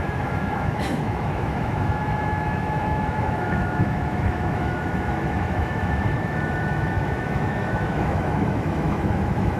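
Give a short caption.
Running sound of a Kintetsu 2800 series resistor-controlled electric train at fairly high speed, heard from inside the car.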